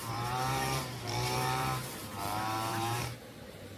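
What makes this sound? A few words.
lawn mower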